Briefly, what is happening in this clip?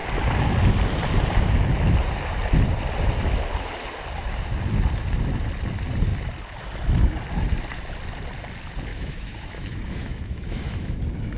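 Water splashing and sloshing as a Belgian Tervuren shepherd dog and the camera carrier move through shallow floodwater, with uneven wind rumble on the microphone.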